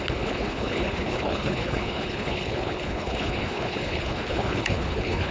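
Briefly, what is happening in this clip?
Steady rushing of turbulent tailwater boiling out below a hydroelectric dam, with a few sharp knocks.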